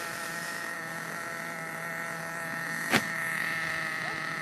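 Small nitro engine of a Redcat Aftershock 3.5 RC truck, a steady buzz holding one pitch, with a single sharp click about three seconds in.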